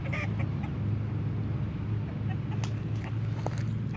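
Outdoor ambience dominated by a steady low rumble, with scattered light clicks and a short, faint animal call about half a second in.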